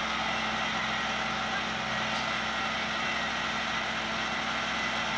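Engine of an old crawler loader running steadily as it works a bucket of earth.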